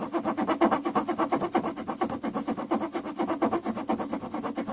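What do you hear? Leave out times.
Small folding saw blade of a Victorinox Fieldmaster Swiss Army knife cutting through a wooden 1x6 board in rapid back-and-forth strokes, a steady rasping of teeth in wood without a break.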